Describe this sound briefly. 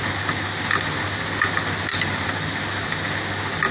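Scattered small plastic clicks and taps as speaker-lead plugs are pulled from and pushed into their sockets on an LCD TV mainboard, over a faint low hum.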